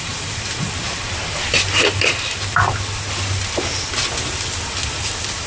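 Cherry-tomato and fish-broth sauce simmering in a steel pan on a gas hob, a soft steady sizzle over a low hum, with a few short pops or taps about one and a half to two and a half seconds in.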